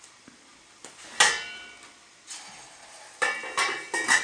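Metal cooking utensil clanking against a frying pan on a stovetop: one sharp clank about one and a half seconds in, then a quick run of clatters near the end, the metal ringing briefly after the strikes.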